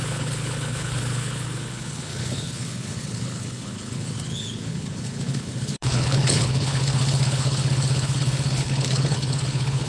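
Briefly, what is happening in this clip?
Engine of a moving vehicle running steadily, heard from inside the vehicle as a low drone.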